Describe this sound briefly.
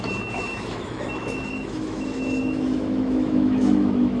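Scania K320 articulated bus running along, heard from the driver's cab as a steady engine and road rumble.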